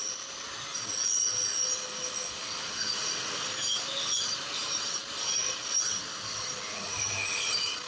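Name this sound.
wall chaser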